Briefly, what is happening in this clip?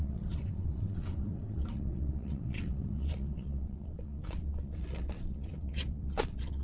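Close-up crunching and chewing of crispy Popeyes fried chicken, eaten off the bone.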